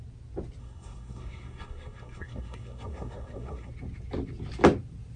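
Small irregular taps and scratches, typical of a paintbrush working on a stretched canvas, over a low room hum, with one sharp louder knock about five seconds in.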